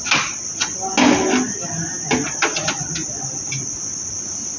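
Sharp metal clicks and taps as a graphics card's bracket and the steel case's expansion-slot retaining clip are handled and pushed into place, the loudest about a second in and a small cluster near the middle. A steady high-pitched tone runs underneath.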